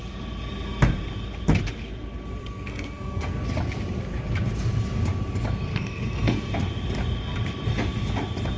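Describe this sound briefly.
Wet-wipe lid-applicator machine running at about 80 lids a minute, its two-suction-cup robot arm and conveyor making rapid, uneven mechanical clicking and clatter over a steady whine. Two louder knocks come early on, and a hiss comes and goes.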